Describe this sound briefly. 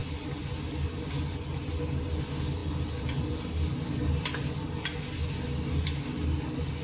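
Wooden spatula stirring meat and onion as they fry in a stainless steel pressure cooker pot, with a light sizzle and scattered sharp taps and scrapes of the spatula against the pot. A steady low hum runs underneath.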